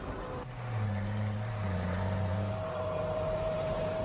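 Stryker eight-wheeled armored vehicle's diesel engine running steadily as it drives at speed, with a steady high whine over it. The engine note comes in under a second in and drops slightly in pitch about two seconds in.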